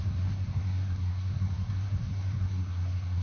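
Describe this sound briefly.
Small-block Chevy V8 idling steadily with a deep, even rumble. The owner thinks the idle sounds like a cam of about 272 duration.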